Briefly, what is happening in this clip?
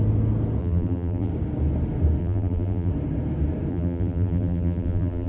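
A car driving, heard from inside the cabin: a steady low rumble of road and engine noise, with a few faint clicks.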